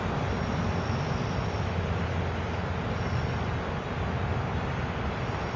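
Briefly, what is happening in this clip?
Street traffic with a city transit bus's engine running at low speed as it inches along in stop-and-go traffic, and cars passing close by. A steady low hum under a constant road noise.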